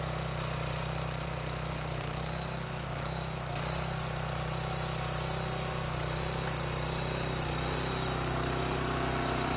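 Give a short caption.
Small engine of a portable mini backhoe running steadily while the hydraulics dig.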